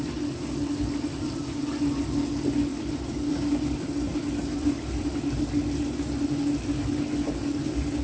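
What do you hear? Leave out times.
Steady low hum holding one pitch, with a faint rushing noise beneath it.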